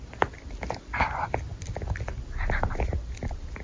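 Tiny toy poodle puppy gnawing a bone-shaped chew close to the microphone: irregular, quiet clicks and crunches of teeth on the chew, with two short hissing sounds about a second and three seconds in. The owner puts the heavy chewing down to itchy, teething gums.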